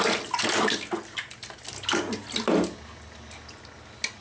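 Water splashing in a small plastic baby bathtub as a baby slaps and paddles the water with her hands and floating toys. The splashes come irregularly, heaviest near the start and a little before three seconds in.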